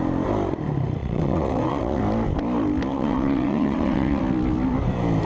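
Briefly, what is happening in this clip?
Kawasaki motocross bike's engine from on board, its pitch rising and falling again and again as the throttle is opened and shut and the gears are changed, with a couple of brief lulls.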